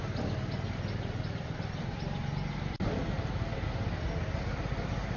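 JCB 3DX backhoe loader's diesel engine running with a steady low rumble, broken by an abrupt instant of silence a little past halfway, after which it resumes slightly louder.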